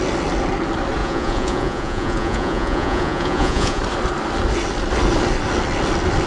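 Steady ride noise of a road bike rolling along a wet street: tyres hissing on the wet tarmac, with wind rumbling on the body-mounted camera's microphone.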